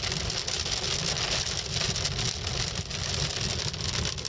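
A gully washer: heavy rain pounding on a moving car's roof and windshield, heard from inside the cabin as a loud, steady hiss over a low road and engine rumble.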